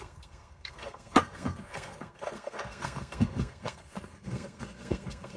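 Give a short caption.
Irregular knocks, clicks and clinks of coffee things being handled: mugs, a glass French press and a stovetop kettle being set down and picked up.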